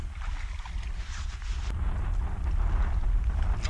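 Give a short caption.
Wind buffeting the microphone with a steady low rumble, over choppy water lapping and splashing around a kayak.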